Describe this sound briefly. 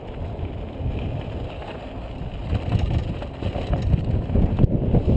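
Wind rushing over a helmet-mounted camera's microphone while a Specialized Big Hit downhill mountain bike descends a rough dirt trail. The tyres rumble over dirt and rocks and the bike rattles.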